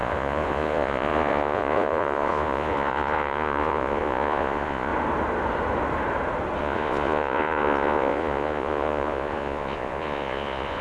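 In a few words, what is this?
jet engine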